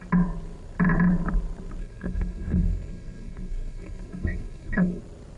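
A handful of short creaks and knocks from a stationary e-bike and its handlebar camera, the loudest cluster about half a second in, over a steady hiss.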